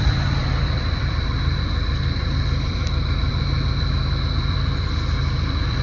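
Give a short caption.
Steady low rumble of an idling vehicle engine, with a continuous high-pitched insect trill over it.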